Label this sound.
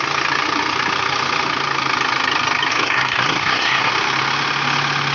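tractor engine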